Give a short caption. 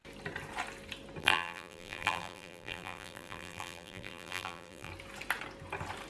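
Bare hands squishing and kneading raw chicken pieces with yogurt and spice powder in a stainless-steel pot, an irregular wet squelching with a few sharper knocks against the pot.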